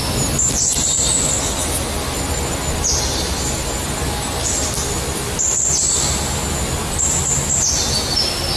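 Birds chirping: short, high chirps every second or so over a steady outdoor background hiss.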